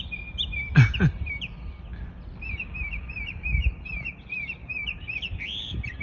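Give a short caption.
Mockingbird singing a long run of borrowed phrases, each repeated several times before it switches to the next.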